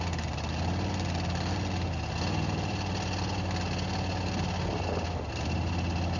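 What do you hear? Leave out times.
ATV engine running steadily at low speed, a low even hum.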